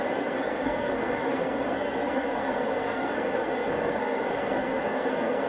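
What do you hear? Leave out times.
Tecsun S-2000 shortwave receiver hissing with steady band noise on an idle 80-metre amateur frequency between transmissions. It is in lower-sideband mode with the narrow filter, which shapes the hiss, and a few faint steady tones sit in the noise.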